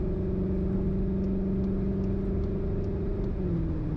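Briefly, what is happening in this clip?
The CUPRA Leon Sportstourer e-Hybrid's 1.4-litre turbocharged four-cylinder TSI engine, heard inside the cabin under full-throttle acceleration.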